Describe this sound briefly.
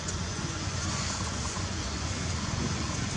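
Steady low outdoor background rumble with a faint hiss, with no clear monkey calls.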